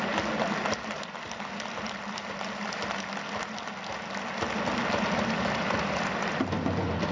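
Stadium crowd applauding after a goal, a dense, steady wash of clapping.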